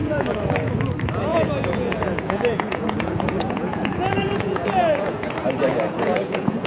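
Several voices shouting and calling over one another as players celebrate a goal, with scattered short sharp clicks.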